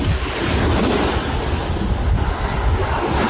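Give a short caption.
Small waves washing onto a pebble beach, with wind rumbling on the microphone.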